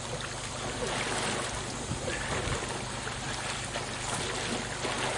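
Water splashing and sloshing around a playboat kayak as it is driven stern-down into the water and then capsizes, with wind rumbling on the microphone.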